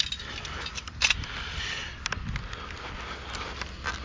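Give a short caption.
Hands rummaging through discarded items: scattered light clicks, knocks and rattles, over a steady low rumble.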